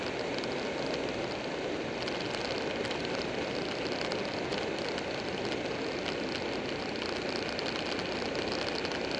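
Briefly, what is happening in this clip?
Steady wind rush on the microphone of a Buell 1125R riding at road speed, mixed with the constant drone of its V-twin engine.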